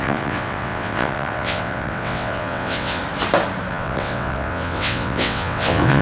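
Scattered light clicks and taps of a Phillips screwdriver and small screws and rubber grommets being handled, with one sharper knock about three and a half seconds in. A low steady hum comes in near the end.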